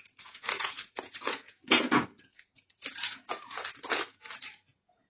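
Clear plastic film crinkling and rustling in short, irregular spells with brief pauses, as fingers unwrap a plastic-wrapped plant cutting.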